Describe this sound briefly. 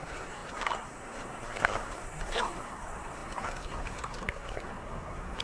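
River water splashing and trickling in many small irregular drips and splashes.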